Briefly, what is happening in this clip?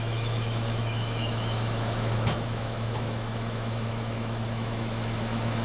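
SEPTA electric commuter train pulling in alongside the platform and braking to a stop.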